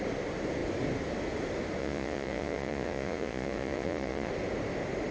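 Steady rush of river water spilling over a low-head dam: an even, unbroken noise, heaviest in the low range.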